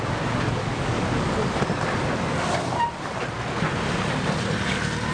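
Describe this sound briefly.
Street traffic of motorbikes and cars running past, with car horns honking.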